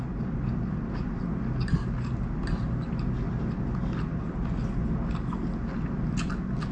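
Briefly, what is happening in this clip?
Close-miked chewing of chicken curry and rice.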